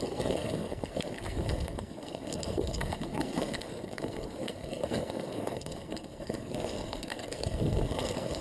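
Footsteps and the rustle of dry brush and twigs underfoot, with one sharp click about three and a half seconds in.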